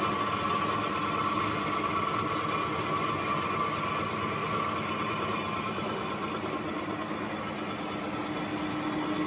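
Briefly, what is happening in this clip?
XY-OQ-7000K two-colour napkin paper making machine running at speed: a steady mechanical whir with a continuous hum.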